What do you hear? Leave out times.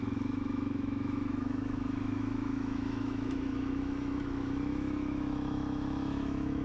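Suzuki DR-Z400E's single-cylinder four-stroke engine running steadily while riding.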